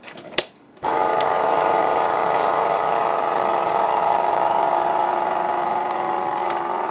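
Countertop vacuum sealer's pump running steadily, drawing the air out of a plastic bag of muffins before sealing; it starts about half a second in.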